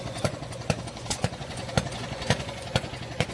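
Small scale-model stationary gas engines running, with a sharp pop about every half second over a steady low drone.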